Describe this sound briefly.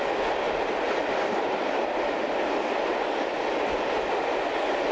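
Steady running noise of a steam-hauled passenger train, heard from an open carriage window while it is moving: wheels running on the rails and the carriage rolling along, a continuous loud rumble with no clear breaks.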